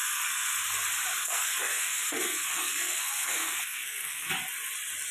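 Cubed potatoes frying in hot oil with cumin in a nonstick pan, a steady sizzle. A few light knocks of a ladle or spatula against the cookware.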